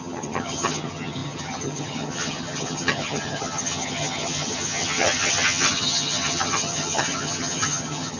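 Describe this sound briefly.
A wooden spatula stirs and scrapes sliced onions and other ingredients in a nonstick frying pan, with frequent light knocks against the pan over a steady frying sizzle.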